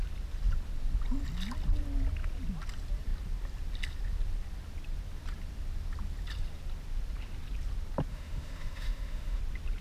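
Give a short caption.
Kayak paddle dipping and dripping in calm harbour water, with small splashes and water sloshing against the hull over a steady low wind rumble on the microphone.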